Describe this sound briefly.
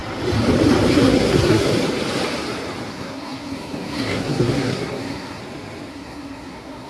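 Small sea waves breaking and washing up a sandy beach.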